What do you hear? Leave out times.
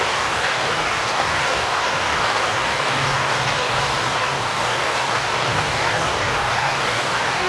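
Steady rain-like hiss with faint scattered ticks and a low hum underneath.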